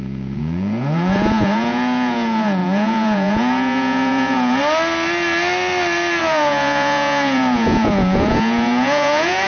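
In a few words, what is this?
motorcycle engine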